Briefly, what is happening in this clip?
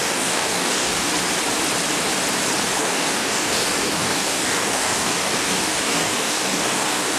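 Steady rushing of a waterfall, a dense even hiss of falling water.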